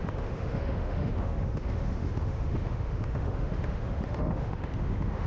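Heavy wind buffeting on a rider-mounted camera's microphone as the horse gallops, with the horse's hoofbeats underneath.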